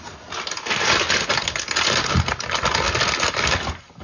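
Clear plastic bag crinkling and rustling in gloved hands as a new piston is unwrapped from it, an irregular run of crackles that dies away near the end.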